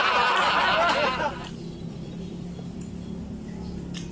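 Laughter with a rapidly bobbing pitch, fading out about one and a half seconds in, followed by low quiet with a couple of faint clicks.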